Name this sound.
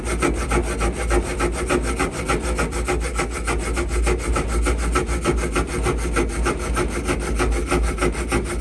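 hand saw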